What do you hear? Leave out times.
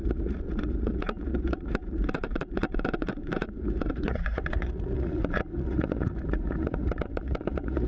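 Boeing 737 touching down and rolling out on the runway, heard from the cockpit. A steady rumble of engine and airflow noise runs throughout.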